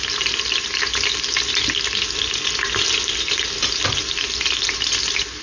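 Chopped garlic and chillies sizzling in hot oil in a stainless steel pressure cooker, a steady crackle of many tiny pops that turns quieter shortly before the end.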